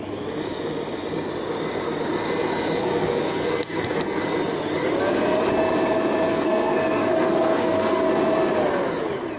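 Kenwood Major stand mixer's motor running as its beater mixes cake batter in a steel bowl. Its whine steps up in pitch about halfway through, then falls away as the motor winds down near the end.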